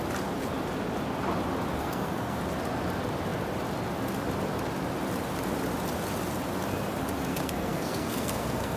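Steady city street noise with a low traffic hum, around a large flock of feral pigeons; a few short wing flutters come near the end as birds take off.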